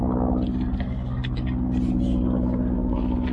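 A steady low mechanical hum holding a constant pitch, with a few faint clicks and one sharper click near the end.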